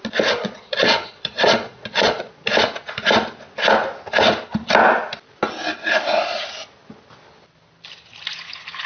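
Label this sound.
knife chopping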